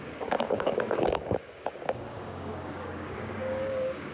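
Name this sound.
fan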